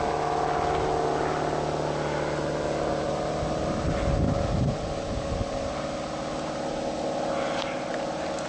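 Small propeller airplane passing overhead, its engine a steady drone that slowly fades as it moves away. Brief wind buffeting on the microphone about halfway through.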